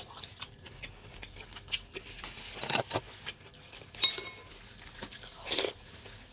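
Close-up eating sounds: chewing and small clicks of utensils, with a metal spoon clinking against a glass bowl a few times, one clink ringing briefly.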